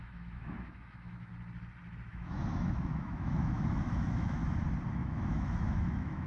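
A hot-air airship's propeller engine running with a steady hum; about two and a half seconds in, a loud propane burner blast starts abruptly and runs for about four seconds before easing off.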